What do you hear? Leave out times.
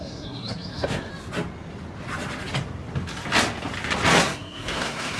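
Small birds chirping in short, high calls now and then.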